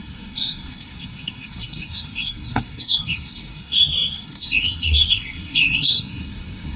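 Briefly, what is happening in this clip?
Small birds chirping and twittering.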